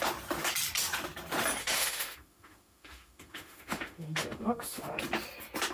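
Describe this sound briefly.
Small plastic diamond-painting tools clicking and clattering as they are taken out of a tool-kit pouch and set down on a table, with the pouch rustling.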